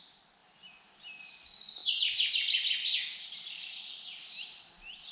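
Woodland songbirds singing: a rapid run of high, quick downward-sweeping notes that starts about a second in, with a thin high whistle near the end.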